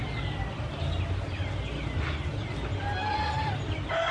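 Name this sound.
rooster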